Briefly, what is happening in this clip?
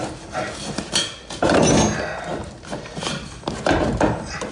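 Irregular knocks, thuds and scraping from hands and a pipe wrench working at the steam valve inside a convector radiator's enclosure.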